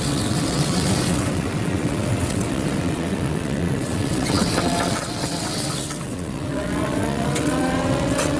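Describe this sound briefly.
Kobelco SK125SR excavator's diesel engine and hydraulics running loudly with an FAE forestry mulcher head spinning on its arm.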